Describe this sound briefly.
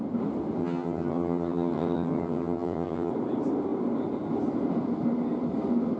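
London Underground 1973 Stock train running at speed, heard from inside the carriage.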